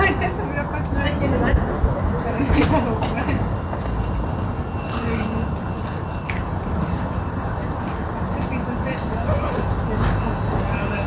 Soundscapes > Urban
Parking lot sounds 2
audio recording made with a phone from an open window above a small Rema parking lot. Capturing an array of sounds that can be heard there on a daily basis.